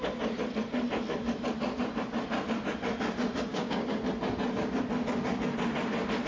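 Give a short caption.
Great Western steam locomotive and its train passing close by with a dense rumble and rattle of wheels.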